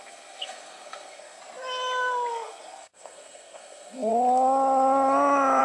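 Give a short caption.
Cats meowing.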